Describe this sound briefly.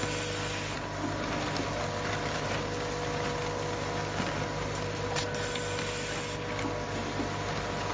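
Automatic cable tie machine running.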